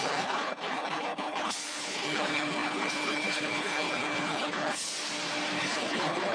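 Steady, loud hissing machinery noise of an automatic forging line, like compressed air, with a steady hum under it. The noise shifts abruptly about three times.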